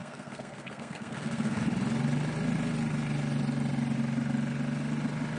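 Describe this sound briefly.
Suzuki 6 hp four-stroke outboard running in a test barrel of water, its propeller churning the water.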